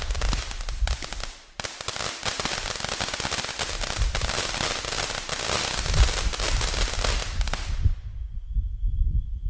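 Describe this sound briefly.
Consumer fountain firework ('Frog') burning: a loud, dense hiss full of rapid crackling.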